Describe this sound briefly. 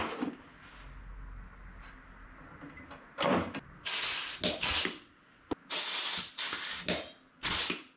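Hand-tool work on aluminium sheet-metal aircraft parts.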